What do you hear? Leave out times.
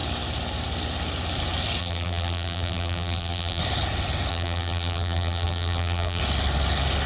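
F4U Corsair's Pratt & Whitney R-2800 Double Wasp radial engine running at low power as the fighter taxis. It is a steady low propeller drone that grows gradually louder.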